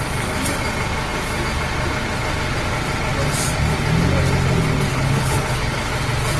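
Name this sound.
car engine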